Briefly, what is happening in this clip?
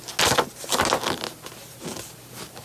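Paper instruction manual being unfolded and leafed through.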